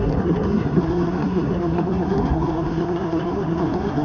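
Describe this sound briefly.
Caterpillar D9H crawler dozer's diesel engine running steadily, heard close up beside the machine.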